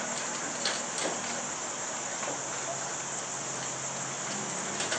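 Steady high-pitched insect chorus, with a few short sharp clicks about half a second in and again near the end.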